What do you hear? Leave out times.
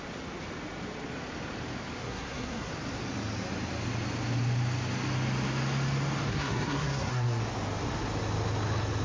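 Mercedes-Benz Citaro single-deck diesel bus pulling away: its engine note rises as it moves off.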